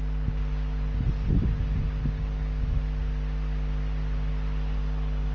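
Steady electrical mains hum with its overtones, picked up by the recording chain. A few soft low thumps come between about one and three seconds in.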